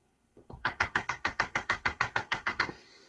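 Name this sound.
shotshell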